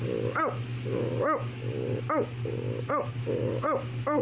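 Dog barking in a steady series, about one bark a second, with a low growl between the barks.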